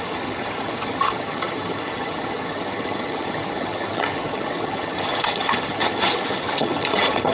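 Crickets chirring in a steady, high, even chorus. In the second half come a few sharp crackles, then footsteps crunching over dry leaves.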